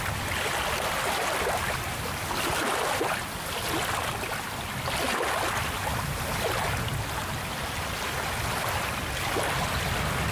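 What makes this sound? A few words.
ocean waves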